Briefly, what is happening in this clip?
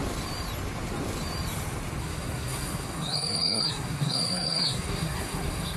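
Busy roadside traffic: vehicle engines running steadily.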